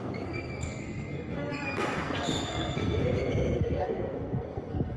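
Badminton rally: sharp racket strikes on a shuttlecock, the loudest about one and a half seconds in, echoing in a large hall. Sneakers squeak on the court floor, and a player's voice follows once play stops.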